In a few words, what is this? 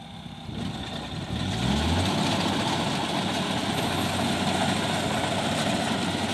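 combine harvester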